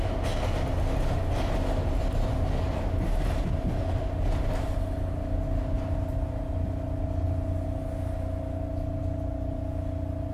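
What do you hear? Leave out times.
SEPTA Market–Frankford Line subway car running in a tunnel, its wheels and car body rumbling and rattling.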